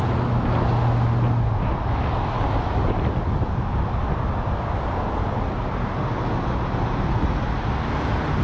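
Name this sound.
wind noise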